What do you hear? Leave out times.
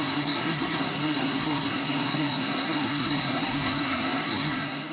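Motor of a homemade magnetic heater, spinning neodymium magnets around a copper water pipe, running with a steady whine.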